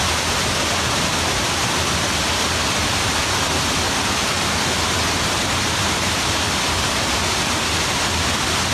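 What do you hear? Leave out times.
Senrigataki waterfall rushing: a steady, even roar of falling water.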